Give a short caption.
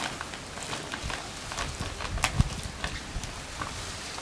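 Heavy plastic bag being cut and pulled open by hand.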